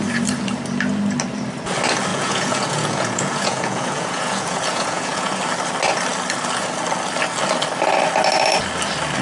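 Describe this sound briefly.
Chicken frying in onion-tomato masala in a pressure cooker, stirred with a wooden spatula.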